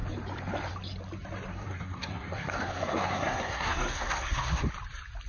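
Lake water sloshing and splashing as a dog paddles and then wades through the shallows. The splashing gets louder about three seconds in as it reaches shallow water.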